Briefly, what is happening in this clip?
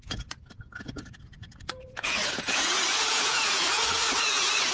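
Electric drill spinning a wheel attachment against welded steel.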